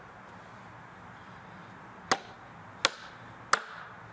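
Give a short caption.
Martinez M1 15 oz titanium framing hammer driving a nail into a wooden beam: three sharp blows, a pause, four more, and after another pause three more.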